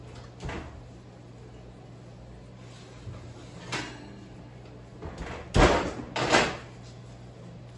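A kitchen range's oven being opened and a heavy Dutch oven lifted out onto the gas stovetop grate, then the oven door shut: several separate knocks and clunks, the loudest two close together about five and a half and six and a half seconds in.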